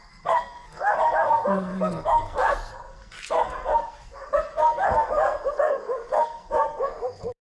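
A dog barking over and over in quick runs of short barks, which stop suddenly near the end.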